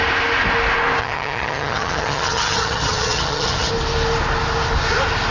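A motor vehicle passing: engine and road noise swell to a peak about one and a half seconds in, then slowly fade.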